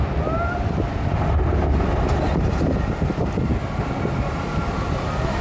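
Fireworks display: the low, continuous rumble and echoing booms of aerial shells bursting, with a heavier thump about one and a half seconds in and a short rising whistle about half a second in.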